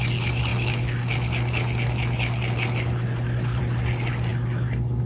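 Tungsten Moonlight fidget spinner with tungsten buttons spinning on its bearing: a steady low hum with a faint, rapid rattle, which the owner puts down to something inside the bearing.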